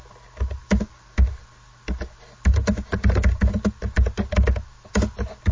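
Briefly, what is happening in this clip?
Computer keyboard typing in quick runs of keystrokes, with a couple of short pauses between runs.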